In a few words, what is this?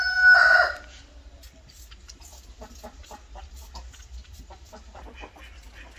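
rooster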